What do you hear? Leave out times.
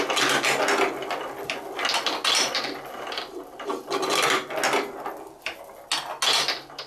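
Four plastic balls rolling and clattering down a plastic block marble run through its chutes and curved tubes, with many sharp clicks and knocks over a steady rattle.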